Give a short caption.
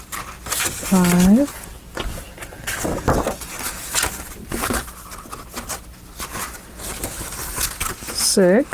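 Folded paper pages and card stock being handled, shuffled and tapped together: repeated rustling and sharp paper clicks and scrapes, with two short murmured syllables from the person working.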